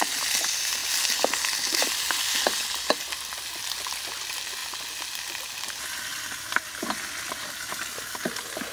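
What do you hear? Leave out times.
Garlic and chili frying in oil in a wok, with a wooden spoon scraping and clicking against the pan.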